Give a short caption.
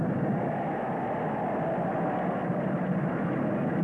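Steady din of a large crowd, dull and muffled, with no high end, like an old low-fidelity recording.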